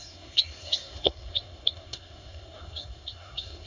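A small bird calling outdoors: a steady series of short, high, rising chirps, about three a second, growing fainter after about two seconds.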